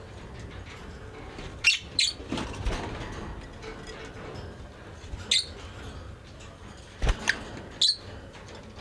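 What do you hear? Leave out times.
Pet budgerigars giving short, sharp chirps, a dozen or so scattered at irregular intervals with quiet gaps between.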